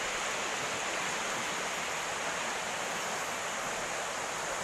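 Fast-flowing river rushing steadily, an even, unbroken water noise.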